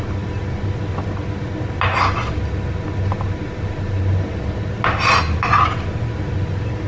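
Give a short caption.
A kitchen knife and a glass jar clinking as diced red onion is scraped off the blade into the jar.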